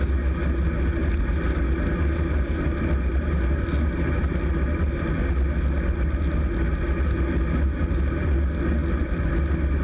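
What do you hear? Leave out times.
Steady, heavy wind rumble on the microphone of a camera moving along a road, loud and deep throughout.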